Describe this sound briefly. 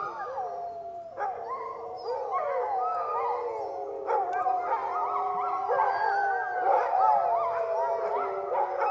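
A pack of sled dogs howling in chorus, many overlapping wavering howls at once.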